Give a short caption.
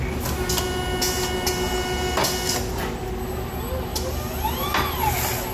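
Automated robotic feeding and forming cell running its cycle: steady motor and servo tones with whines that rise and fall in pitch as the robot arm and slide move. Several sharp clicks and clunks from clamps and grippers are heard.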